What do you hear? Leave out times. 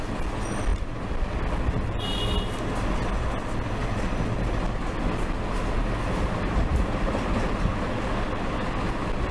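Loud, steady rumbling noise with a low hum.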